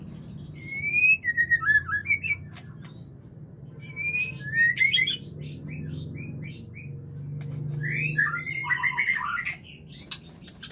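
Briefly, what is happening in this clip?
White-rumped shama singing in the call of a bird in breeding condition: loud, fast, fluty whistled phrases with sweeping notes, given in several separate bursts with pauses between, over a steady low hum.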